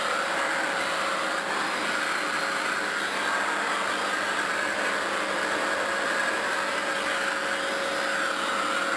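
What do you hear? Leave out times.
Vacuum cleaner running steadily with a Vac-U-Mitt dusting mitt over its head, a constant motor hum under rushing air whose pitch wavers up and down as the mitt is moved over the surface.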